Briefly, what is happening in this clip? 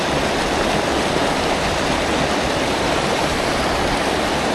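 Steady rush of flowing stream water.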